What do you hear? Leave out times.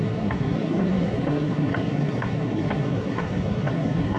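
Semi-truck diesel engine running, heard from inside the cab while driving.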